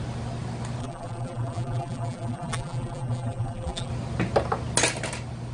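Plastic engine cover of a brush cutter being worked loose and handled: a few sharp clicks, then a short burst of plastic-and-metal clatter about four and a half seconds in, over a steady low hum.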